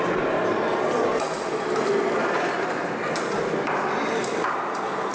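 Wooden battens of a lashed timber structure knocking and clattering as they are gripped and shifted, a handful of separate sharp knocks over a steady background noise.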